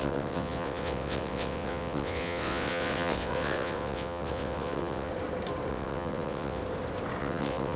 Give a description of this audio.
Boats pulling at their moorings, squeaking, creaking, and squealing.